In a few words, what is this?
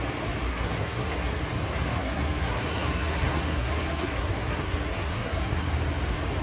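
room noise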